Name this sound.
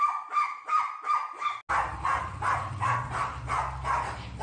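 dog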